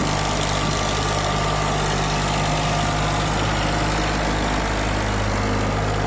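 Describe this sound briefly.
Eicher tractor's diesel engine running steadily with an even low hum, its pitch holding constant throughout.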